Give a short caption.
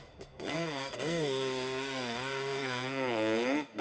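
Hillclimb dirt bike's engine revving hard on a steep climb, its pitch rising and falling constantly with the throttle.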